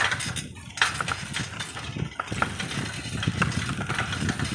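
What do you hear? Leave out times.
Road noise while riding along a narrow road: a steady low rumble with frequent irregular knocks and rattles.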